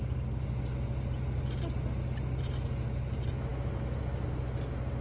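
Transit bus engine idling with a steady low rumble, heard from inside the bus, with a few brief scrapes or rustles near the middle.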